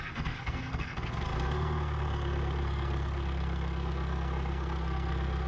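Old P&H excavator's diesel engine cranking on a shot of ether, catching about one and a half seconds in and settling into a steady run.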